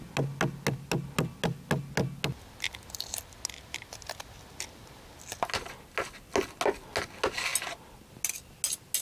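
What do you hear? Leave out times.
Egg salad preparation: sharp taps and clicks of a utensil against a dish as hard-boiled eggs are peeled and made into egg salad.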